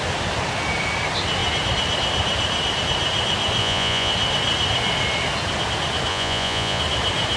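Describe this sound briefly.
Forest ambience: a soft steady hiss.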